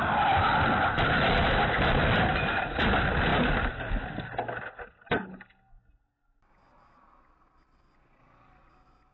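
Range Rover reversing onto a concrete driveway, heard through a security camera's microphone: loud engine and tyre noise for about five seconds with a few knocks in it, then one sharp knock about five seconds in. After that only a faint, steady hum.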